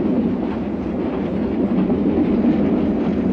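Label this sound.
steam train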